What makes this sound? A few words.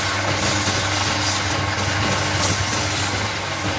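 wood lathe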